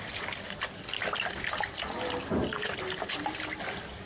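Hands squeezing and kneading a cloth bag of ground tiger nut pulp in a basin of liquid, straining out the milk: irregular wet squelches, splashes and trickles of liquid.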